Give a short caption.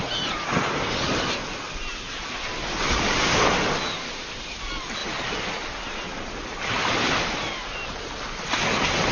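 Ocean waves washing in.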